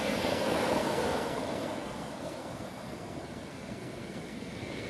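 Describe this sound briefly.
Sea waves breaking and washing up a pebble beach.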